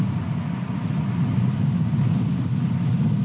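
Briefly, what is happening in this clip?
Steady low rumbling noise on an outdoor nest-camera microphone.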